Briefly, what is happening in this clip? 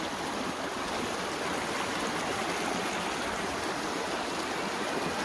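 Small mountain creek running steadily over rocks, close by, in an even wash of water.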